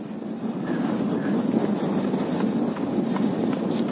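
Motorcycle engine running at a steady pace while riding, heard from the pillion, with road and wind noise over it.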